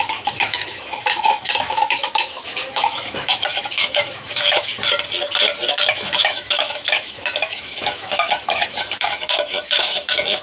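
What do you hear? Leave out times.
Metal spoon and utensils clinking, knocking and scraping against a stainless steel mixing bowl.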